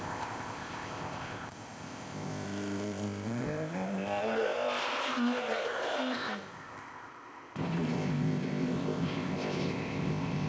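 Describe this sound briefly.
Supercar engines revving and accelerating away one after another, among them a Lamborghini Aventador S and a Porsche 918 Spyder, with repeated rising rev sweeps.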